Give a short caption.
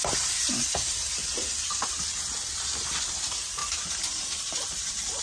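Raw pork pieces handled by hand in a plastic basin: soft wet rustling over a steady hiss, broken by a few sharp knocks.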